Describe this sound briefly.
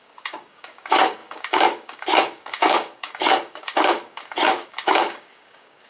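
Cheap RC toy car's drive turning its back wheel, whose metal crank rod slides a barrel bolt in and out.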